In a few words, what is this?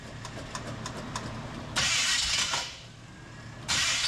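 car engine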